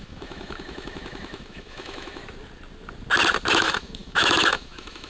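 Airsoft guns firing three short automatic bursts, each a quick rattle of shots; the first two come close together and the third follows about half a second later.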